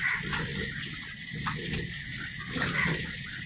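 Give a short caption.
Tap water running into a stainless steel sink, with repeated splashes as someone washes their face with handfuls of water.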